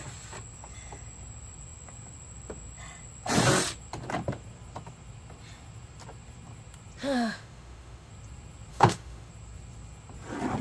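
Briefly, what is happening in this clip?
Cordless drill-driver whirring in several short bursts as it backs screws out of the plastic body of a ride-on toy car, the motor's pitch swinging up and down on some bursts. There is one sharp click between them.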